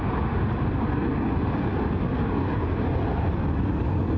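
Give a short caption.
Jet engines of a pair of EA-18G Growlers (twin General Electric F414 turbofans each) run up for a formation takeoff.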